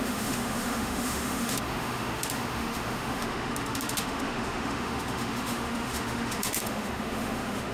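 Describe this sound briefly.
Steady mechanical hum of kitchen equipment, with a few light clicks.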